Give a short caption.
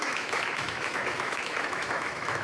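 Audience applauding.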